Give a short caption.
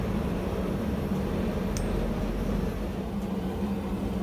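Steel dies and guides of a blacksmith's guillotine tool giving a handful of light, separate clinks as they are handled and fitted together by hand, over a steady low hum.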